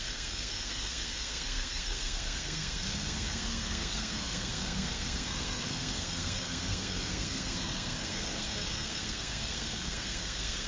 berlin, gendarmenmarkt/französische straße: sewer - the city, the country & me: water of a firehose runs into a sewer
water of a firehose runs into a sewer while the carillon bells of the french cathedral ringing in the background
the city, the country & me: july 7, 2016